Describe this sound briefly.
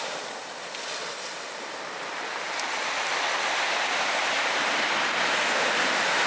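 Storm surf on the Black Sea breaking on a pebble beach and washing around rocks: a loud, constant rush that swells and eases with each set of waves.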